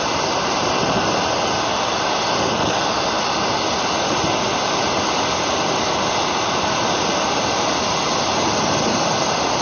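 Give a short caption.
Gas torch flame running with a steady rushing noise.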